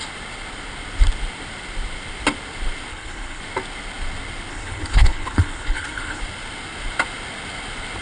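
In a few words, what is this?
paddle and footsteps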